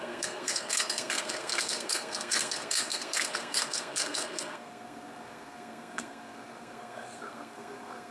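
Hand-twisted pepper grinder cracking black peppercorns: a run of rapid, crunchy clicks, about four to five a second, that stops about four and a half seconds in.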